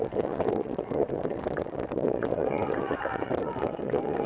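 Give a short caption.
Indistinct shouting and calling of rugby players and spectators across the pitch, heard as a steady outdoor wash of voices with no clear words.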